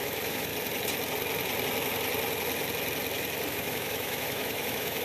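Suzuki car engine idling steadily.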